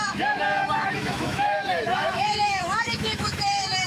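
A group of protesters loudly chanting slogans together, led by a woman shouting into a handheld microphone.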